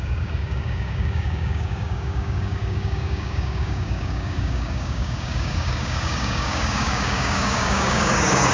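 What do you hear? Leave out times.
Single-engine propeller light aircraft flying low overhead on landing approach.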